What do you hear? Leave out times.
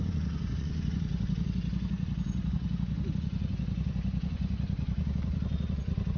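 Royal Enfield Interceptor 650's parallel-twin engine idling with a steady, loud rumble through aftermarket TEC slip-on mufflers.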